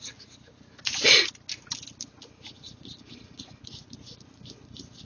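Pencil and pen strokes scratching faintly and irregularly on paper, with one brief vocal sound about a second in.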